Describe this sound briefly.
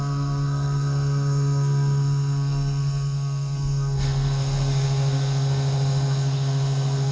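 Waste compactor container's hydraulic drive running with a steady hum that grows louder as it works.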